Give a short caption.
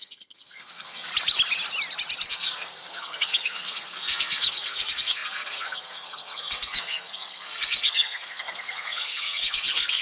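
A flock of lesser whistling ducks calling.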